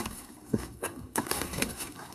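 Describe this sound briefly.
Plastic wrapping being torn and crinkled off a trading-card booster box.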